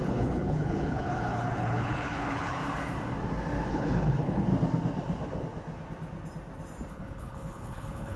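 NJ Transit Arrow III electric multiple-unit train pulling out past the platform, its wheels running over the rails. The sound is loud at first and drops away about four and a half to five and a half seconds in as the last car clears.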